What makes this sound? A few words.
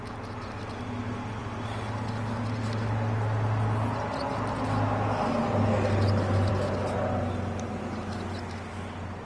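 car engine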